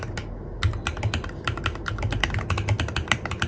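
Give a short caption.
Steady typing on a Filco Minila-R mechanical keyboard fitted with Glorious Panda tactile switches and lubed Costa stabilizers: a dense run of keystroke clacks broken by a few brief pauses.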